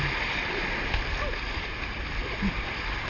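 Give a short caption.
Shallow river rapids rushing and gurgling steadily around a kayak.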